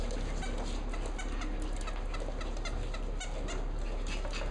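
Cavalier King Charles spaniel puppies giving short, high yips and squeaks at play, several a second.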